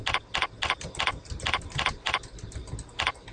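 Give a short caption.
Typing on a computer keyboard.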